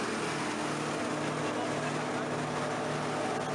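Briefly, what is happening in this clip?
Combine harvester running at work in a grain field, a loud steady machine noise with a pulsing low hum.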